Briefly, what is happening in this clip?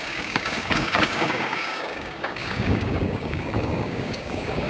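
Specialized Enduro 29er full-suspension mountain bike descending a dirt and rock singletrack at speed: steady tyre rumble and frame rattle, broken by sharp knocks and clatters as it hits roots and rock, with wind buffeting the helmet-mounted microphone.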